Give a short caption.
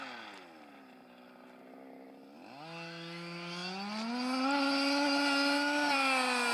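Losi 5IVE-T 1:5-scale RC truck's two-stroke petrol engine running at speed.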